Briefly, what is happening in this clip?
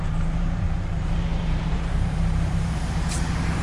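Diesel lorry engine running steadily at low revs while the truck is manoeuvred.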